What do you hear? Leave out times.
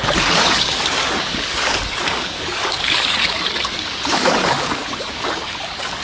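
River water in flood rushing and splashing around a packraft.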